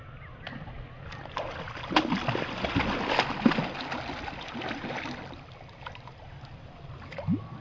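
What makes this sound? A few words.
water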